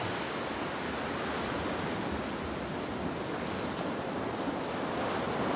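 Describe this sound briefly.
Ocean surf.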